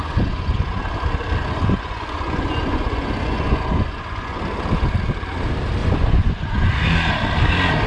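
Hero Xpulse 200's single-cylinder engine running as the motorcycle rides a dirt track, with heavy wind rumble on the microphone.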